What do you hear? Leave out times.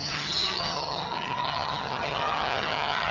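Voices calling and shouting in a large gymnasium.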